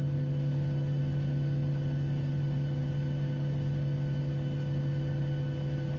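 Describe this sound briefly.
Jet airliner engines heard from inside the cabin while taxiing: a steady whine made of several held tones.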